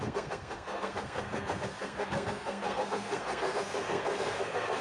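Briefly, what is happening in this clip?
Small narrow-gauge steam tank locomotive passing with a short train of wagons.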